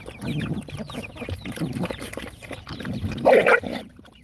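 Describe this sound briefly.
Several dogs lapping and slurping thin, soupy food from a shared basin, with steady wet chewing and licking. Four short, louder sharp sounds stand out over it.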